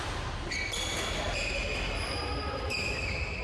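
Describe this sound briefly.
Badminton doubles rally.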